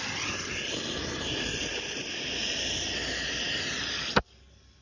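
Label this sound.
cutting torch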